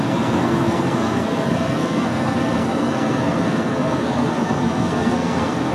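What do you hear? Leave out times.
Front-loader garbage truck with a Curotto-Can cart arm.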